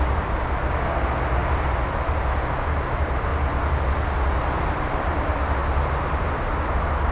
Diegem, the abandoned house.
Diegem, la maison abandonnée.
Machelen, Belgium, 25 November 2008